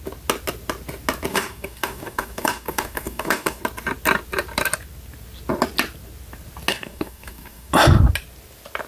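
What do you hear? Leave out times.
Small screwdriver working screws out of a plastic solar-panel mount, with many small irregular clicks and scrapes of the screwdriver and plastic parts being handled.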